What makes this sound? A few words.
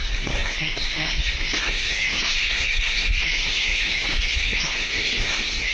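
footsteps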